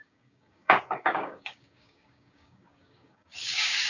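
A few quick knocks and clinks, then about three and a half seconds in a loud sizzle starts suddenly as water is poured into a hot wok and hits the hot oil and pan.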